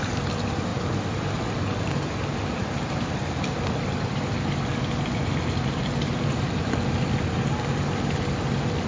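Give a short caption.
Water running and splashing steadily into a fish pond, an unbroken rushing trickle.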